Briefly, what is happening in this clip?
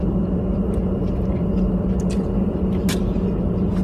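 Steady low hum of a parked car's interior, with faint chewing and a few small clicks as a roast beef sandwich is eaten.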